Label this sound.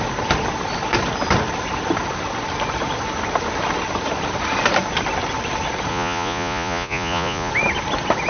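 knocking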